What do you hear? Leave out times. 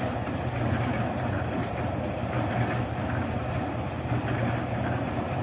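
Portable drum concrete mixer running steadily: a constant low hum under an even, rough churning noise.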